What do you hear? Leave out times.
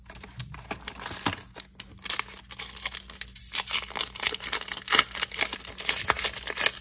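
An Upper Deck hockey card pack's shiny wrapper being torn open and crinkled by hand. A few light rustles come first.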